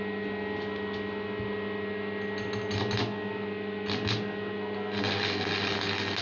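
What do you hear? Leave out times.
Homemade 9 kW AC transformer welder humming steadily.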